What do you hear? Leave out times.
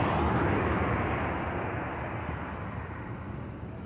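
A vehicle passing by.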